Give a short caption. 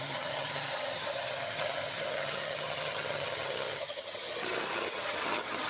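John Deere tractor's diesel engine running at full power under heavy load as it drags a weight-transfer sled in a tractor pull.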